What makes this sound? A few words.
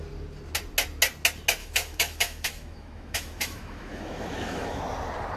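tapping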